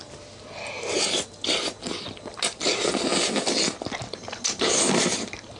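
A person slurping instant ramen noodles and soup off chopsticks: several noisy slurps of up to a second each, with a couple of sharp clicks between them.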